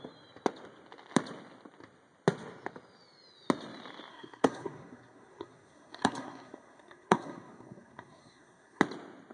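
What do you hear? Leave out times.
Aerial firework shells bursting overhead.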